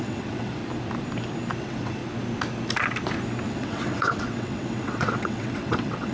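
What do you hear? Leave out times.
Small screwdriver and tiny screws clicking and tapping against the laptop's hard-drive bay as the drive is screwed back into the chassis. There are about half a dozen sharp, irregular clicks.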